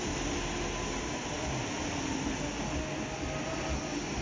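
Boeing 767-300ER freighter's twin jet engines running at low taxi power: a steady rushing noise with faint whining tones.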